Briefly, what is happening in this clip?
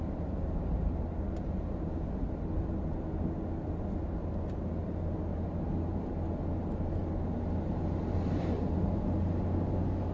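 Steady car-cabin hum of engine and tyres while driving on an open road.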